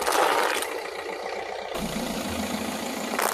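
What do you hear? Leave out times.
Dry spaghetti sticks snapping and a brick of floral foam crunching under a car tyre.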